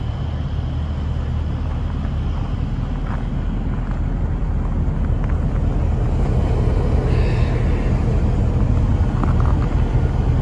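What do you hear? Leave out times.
Chevrolet Express 3500 box truck's engine idling steadily.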